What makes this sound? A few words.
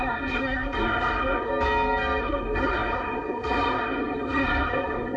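church bell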